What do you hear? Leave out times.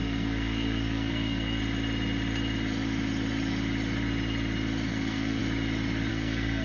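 Kubota LX2610 compact tractor's three-cylinder diesel engine running at a steady speed while its front loader works a root grapple.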